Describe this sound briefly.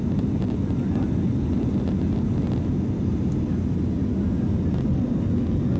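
Steady low rumble of an airliner cabin in flight: engine and airflow noise heard from a window seat, unchanging throughout.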